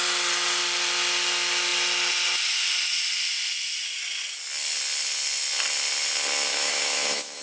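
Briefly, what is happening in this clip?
Woodland Mills portable band sawmill running, its engine driving the band blade through a log.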